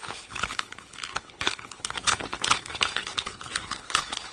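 A Parker Jotter pen's packaging being crinkled and crackled by hand as the pen is worked out of it, with many quick irregular crackles and clicks.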